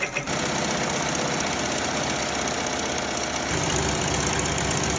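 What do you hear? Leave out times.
Multi-needle embroidery machine stitching: a steady, rapid mechanical chatter of the needle bar and hum of the drive.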